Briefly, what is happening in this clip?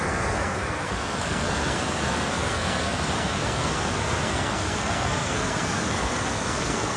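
Steady rushing of Myrtle Falls, a waterfall cascading down a narrow rock gorge.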